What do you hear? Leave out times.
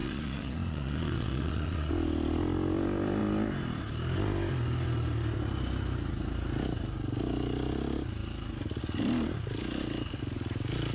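Dirt bike engine under way, revving up and easing off over and over as the throttle is worked.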